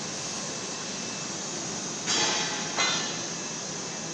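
Steady machinery noise of a welding gantry in a fabrication shop. About two seconds in there is a short, loud hissing burst, and a sharp knock follows at about three seconds.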